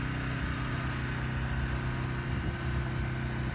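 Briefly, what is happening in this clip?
A steady engine hum.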